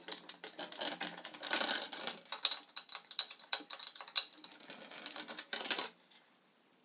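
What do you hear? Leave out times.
Hand screwdriver turning screws out of an exercise bike's plastic side cover.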